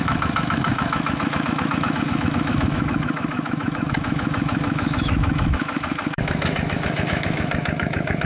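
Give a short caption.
Kubota RT140 single-cylinder diesel engine on a two-wheel walking tractor, running steadily under load as it pulls a plow through a rice paddy, with a rapid, even chugging.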